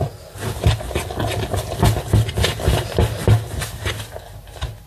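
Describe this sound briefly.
Fingers mixing flour and water in a plastic bowl for pizza dough.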